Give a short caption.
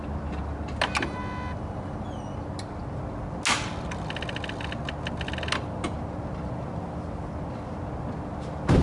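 Clicks and knocks around a truck that does not start.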